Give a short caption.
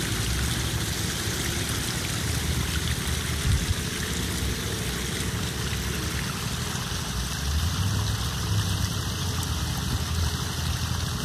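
Small rock waterfall of a backyard koi pond, water splashing steadily into the pond, with a couple of brief low thumps.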